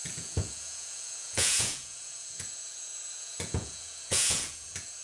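DeWalt D51845 pneumatic framing nailer hissing steadily as air leaks out of it, with sharp clicks and three loud bursts of air as it is fired into a wooden block. The owner is pretty sure the leak is a blown O-ring.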